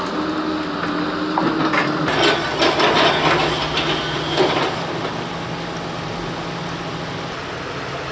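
Low, steady engine hum of heavy machinery at a debris site, with a few seconds of clattering and knocking of wood and rubble starting about one and a half seconds in.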